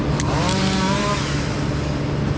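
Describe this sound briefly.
Steady engine drone.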